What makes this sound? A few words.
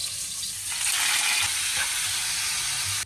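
water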